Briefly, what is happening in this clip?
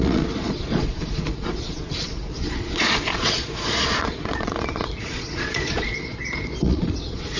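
Black plastic soil pipe fittings being handled and pushed together.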